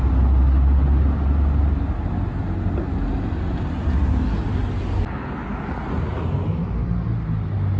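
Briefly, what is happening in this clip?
Police cars pulling away and driving past close by, engine and tyre noise swelling and fading. It comes in three short clips.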